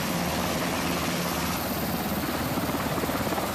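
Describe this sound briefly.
Navy MH-60S Seahawk helicopters running on the ramp, one lifting off and flying past low: a steady rotor and turbine noise with a pulsing low beat from the rotor blades.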